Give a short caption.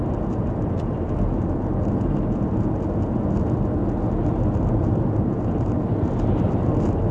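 Steady road and engine noise inside a car's cabin cruising at about 90 km/h on an open highway.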